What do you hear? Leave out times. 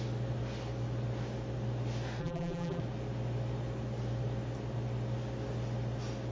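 Steady low hum of a running fan or kitchen appliance.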